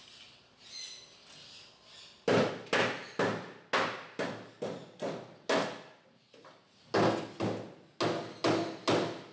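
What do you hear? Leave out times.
Hammer striking metal. Lighter, ringing blows come first.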